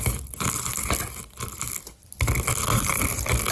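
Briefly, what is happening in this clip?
Walnut kernels being crushed and ground under a wooden pestle on a wooden cutting board.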